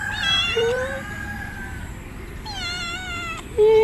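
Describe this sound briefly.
Calico cat meowing over and over: about half a dozen drawn-out meows, some rising and falling in pitch.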